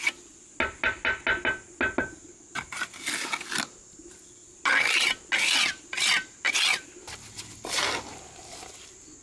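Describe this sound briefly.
Steel trowel scraping wet mortar and tapping on fired clay bricks as they are laid and knocked into place, in quick runs of ringing taps with scrapes between. A steady high insect drone runs underneath.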